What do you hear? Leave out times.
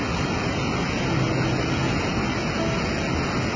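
Steady, loud rushing roar of Iguazu Falls, a huge volume of water plunging over the cliffs.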